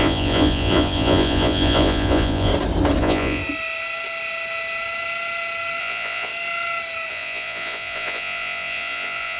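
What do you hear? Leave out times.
Benchtop electric thickness planer at work on old hardwood fence palings.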